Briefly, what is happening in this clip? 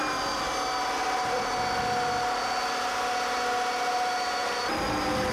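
Ryobi cordless drill running steadily at speed with an even whine, spinning a 3D-printed gear pump submerged in a bathtub as it pumps water.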